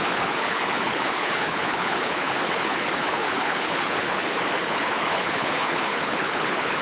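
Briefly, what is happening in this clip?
Aber Falls, a tall waterfall pouring down a rock face into a plunge pool, rushing loudly and steadily.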